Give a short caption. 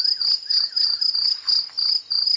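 Crickets chirping in a steady, high-pitched, evenly pulsed chorus.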